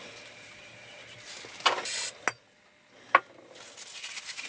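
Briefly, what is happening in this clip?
Paper rag rubbing and scraping in the bore of a cast-iron brake wheel cylinder, wiping it clean, with a few sharp metal clicks.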